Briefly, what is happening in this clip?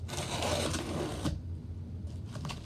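A knife blade slicing through packing tape on a cardboard box.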